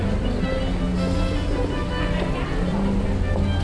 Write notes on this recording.
cityscapes, recorded summer 2007, nearfield stereo recordings, international city scapes - social ambiences and topographic field recordings